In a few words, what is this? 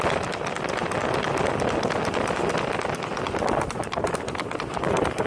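horse hooves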